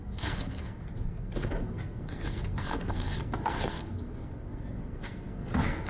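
Thin plywood sheets being handled and shuffled: a string of short, irregular scrapes and rubs of wood on wood.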